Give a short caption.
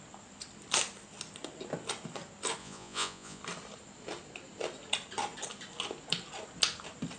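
Close-up mouth sounds of a person eating fish curry by hand: irregular wet chewing, smacking and clicking sounds.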